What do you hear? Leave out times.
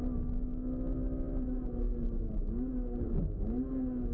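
Rally car's engine at high revs, heard from inside the cabin.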